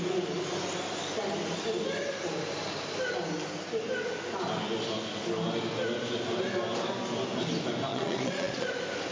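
Electric 13.5-turn brushless RC touring cars racing on an indoor carpet track, their motors whining high and rising and falling as they pass. The whine sits under a steady hum of voices that carries through the hall.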